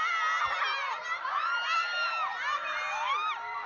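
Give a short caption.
Crowd of fans screaming and cheering: many high voices calling at once, some notes held and others sliding up and down.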